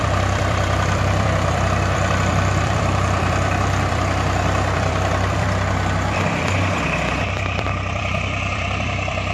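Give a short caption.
Tractor engine idling steadily, an engine sound laid over the footage, with no change in pitch or speed.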